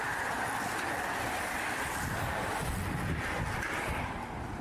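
A bunch of road racing bicycles passing close by: a steady whir of tyres on asphalt and drivetrains. Wind rumbles on the microphone from about halfway through.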